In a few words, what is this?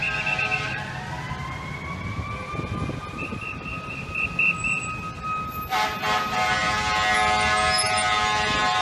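fire engine siren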